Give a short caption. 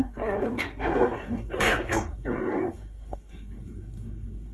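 Havanese dogs at play.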